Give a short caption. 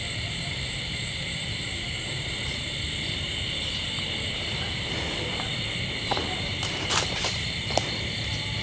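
Steady nighttime chorus of crickets and other insects, a continuous high chirring in several pitch bands.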